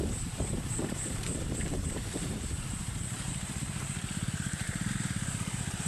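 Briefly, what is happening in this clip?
Motorcycle engine running while riding, with wind and road noise.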